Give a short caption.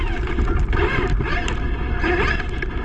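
Electric motor and drivetrain of a Traxxas E-Revo RC truck whining, the pitch repeatedly sweeping up and down as the throttle is worked, heard from a camera mounted on the truck, with heavy wind and tyre rumble.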